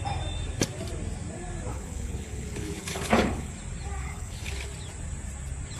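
Outdoor background: a steady low rumble with faint distant voices, a click about half a second in, and a short sharp sound about three seconds in.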